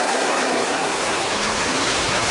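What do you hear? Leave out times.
Mountain stream in muddy flood, rushing and churning over rocks with a steady roar of water.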